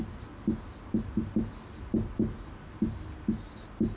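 Marker pen writing on a whiteboard: a quick, irregular run of short strokes and taps, about three a second.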